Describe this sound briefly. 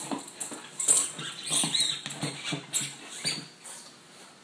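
An Akita pawing and nosing at an object on a hard floor: irregular scraping, scratching and rustling.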